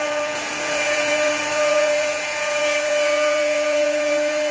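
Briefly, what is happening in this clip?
Spindle motors of a multi-head rotary-axis wood CNC router running together with a steady high whine, their bits routing into solid wooden cylinders with a continuous hissing cutting noise.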